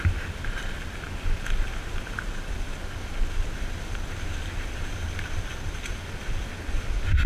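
Mountain bike ridden fast down a dirt trail: a steady low rumble of tyres and wind on the helmet-mounted microphone, with scattered rattles and clicks from the bike and one hard thump near the end.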